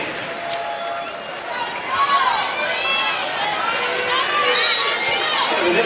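Arena crowd noise on a volleyball court between rallies, with many short squeaks from players' sneakers on the hardwood floor through the middle and later part.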